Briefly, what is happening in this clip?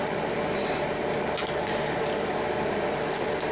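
Sipping and swallowing soda from an aluminium can.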